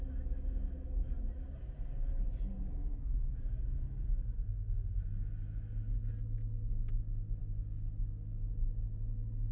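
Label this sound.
vehicle engine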